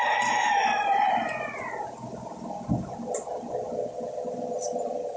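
A rooster crowing once: one long call of about two and a half seconds that falls in pitch at the end. A fainter steady hum follows.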